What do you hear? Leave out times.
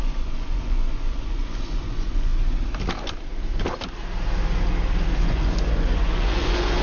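Ute's engine and road rumble heard from inside the cab while driving slowly over a paddock, a steady low drone.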